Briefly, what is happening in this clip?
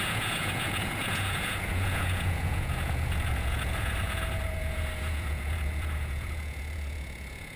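Small scooter engine running under way, with wind and road noise on the handlebar-mounted camera.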